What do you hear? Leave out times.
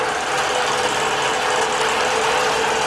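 Bernina Q24 longarm quilting machine stitching at high speed under computer guidance: a steady, even run of fast needle strokes over a constant motor hum.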